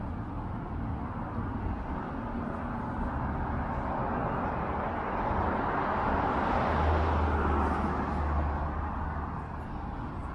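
A motor vehicle passing on a city street, its tyre and engine noise building, peaking with a low rumble about six and a half seconds in, then fading away, over steady urban traffic hum.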